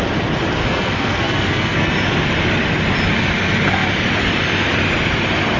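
Steady roar of breaking surf, with a low steady drone underneath from the catamaran's four-stroke Suzuki outboard motors.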